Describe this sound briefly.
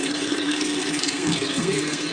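Water running steadily into a toilet tank through its brass ballcock fill valve as the tank refills: an even hiss with a faint steady hum.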